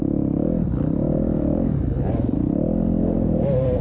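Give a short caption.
Several off-road motorcycle engines revving, their pitch rising and falling and overlapping as the bikes race, over a steady low rumble with a few scattered clatters.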